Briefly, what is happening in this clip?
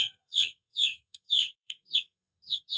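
A young domestic chick peeping over and over.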